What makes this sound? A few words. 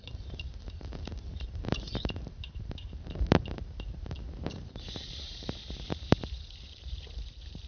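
frying food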